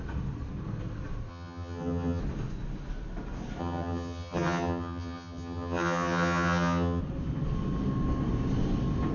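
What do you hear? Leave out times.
Electric pallet stacker (BT Staxio) driving over a trailer's metal chequer-plate floor with a stack of empty plastic pallets on its forks: rumbling and rattling.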